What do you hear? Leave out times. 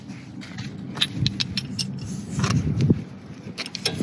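Hands pulling apart sway bar end link pieces: scraping with scattered light metallic clicks and clinks.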